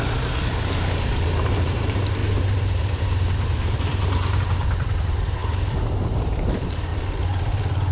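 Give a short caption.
Motorcycle engine running steadily while riding, a loud low drone under broad road noise.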